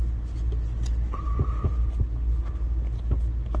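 Cardboard trading cards handled and slid through by hand: a sharp click at the start, then faint scattered clicks and slides over a steady low hum.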